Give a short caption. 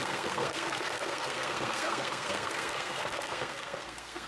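Chicken wings deep-frying in a Paderno 3.5-litre electric deep fryer.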